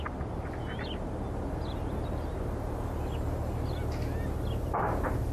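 Scattered bird chirps and calls over a low steady hum, with one louder call about four and a half seconds in.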